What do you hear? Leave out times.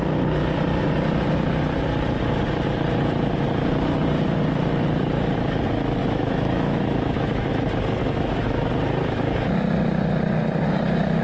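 Twin 212cc Tillotson single-cylinder engines of a homemade go-kart running steadily under throttle while it drives a dirt trail.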